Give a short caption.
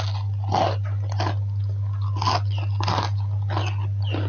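A crisp white kerupuk (puffed cracker) being crunched in the mouth.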